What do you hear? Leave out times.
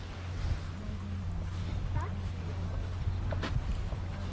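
Wind buffeting the camera's microphone, a steady low rumble, with faint voices in the background.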